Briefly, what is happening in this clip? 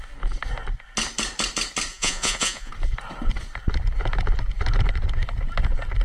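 Airsoft guns firing: sharp single shots and short groups of shots.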